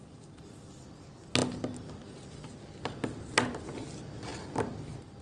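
Black metal automatic ratchet belt buckle clicking and clacking as it is handled with the leather strap: about six sharp clicks over three seconds starting about one and a half seconds in, some with a brief metallic ring.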